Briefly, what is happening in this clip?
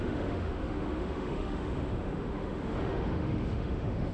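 A four-wheel drive's engine running as it drives a rough dirt track, with tyre and gravel noise, growing louder as it goes.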